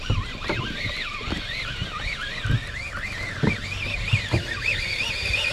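Fishing reel being cranked to bring in a hooked striped bass: a warbling gear whine that rises and falls a few times a second with the turns of the handle, over scattered dull knocks.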